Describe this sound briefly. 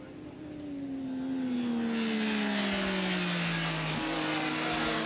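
Triumph Daytona 675's three-cylinder engine running on a racetrack.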